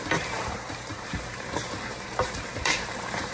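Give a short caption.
Wooden spatula stirring and scraping stir-fried noodles in a wok over a steady low sizzle.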